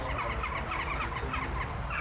Stonehenge, Amesbury, UK - 048 In Stonehenge
Salisbury, UK